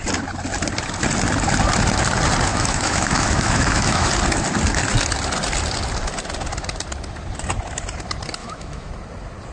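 A flock of racing pigeons bursting out of opened transport crates, a dense clatter of wingbeats that swells about half a second in and fades out near the end as the birds fly off.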